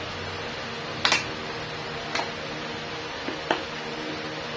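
Sharp plastic clicks as a dark visor is pressed into the side locking mechanism of a Gille full-face motorcycle helmet: a double click about a second in, a lighter click near the middle, and two small clicks near the end.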